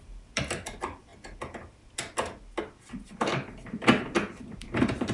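Hand hex driver tightening the bolts that fasten a linear rail to an aluminium extrusion: a run of faint, irregular metal clicks and ticks.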